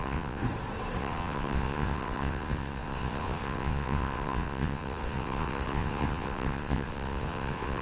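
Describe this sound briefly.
Indian Railways passenger coaches rolling past close by: a steady rumble and rapid clatter of wheels on the rails.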